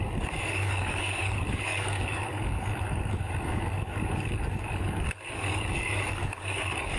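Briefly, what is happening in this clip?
Steady road rumble and vibration from a bicycle in motion, picked up by a GoPro clamped to the seatpost, with frequent small knocks as the bike rolls over bumps in the road.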